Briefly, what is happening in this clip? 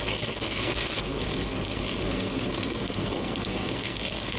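Butter sizzling in a nonstick frying pan.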